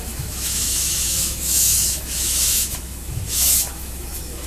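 A whiteboard eraser being wiped across a whiteboard in several strokes, each a brushing hiss.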